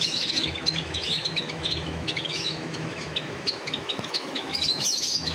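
Many small aviary birds chirping at once in a constant high chatter of quick, overlapping chirps. The chatter is busiest at the start and again about four and a half seconds in.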